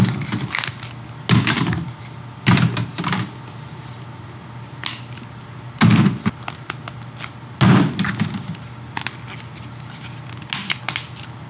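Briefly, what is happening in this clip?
Plastic squeeze bottles of paint set down one after another on a tabletop: a couple of dozen separate knocks at irregular intervals, some coming in quick pairs.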